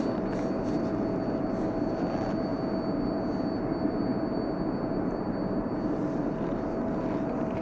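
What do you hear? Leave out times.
A steady rumble of distant jet and airfield noise with a faint constant hum.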